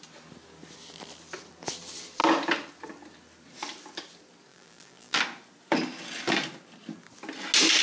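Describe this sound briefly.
Irregular knocks, scrapes and rustles of household objects being moved and set down on a tile floor: a wooden stool, boxes and plastic containers being pushed into place.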